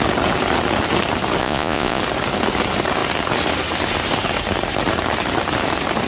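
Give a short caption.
Heavy rain pouring onto a paved street and wet road, a dense steady hiss of drops splashing on the surface.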